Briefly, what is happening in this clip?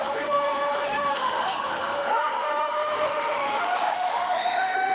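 Basketball game sound in a large hall: the ball bouncing on the wooden court amid players and bench calling out, the voices indistinct.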